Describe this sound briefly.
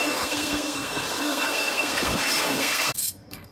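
Electric orbital sander running steadily.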